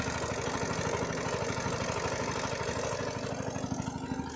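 Stationary single-cylinder diesel engine running at a steady speed with a rapid, even chugging beat; it drives the lighting at night. Slightly quieter near the end.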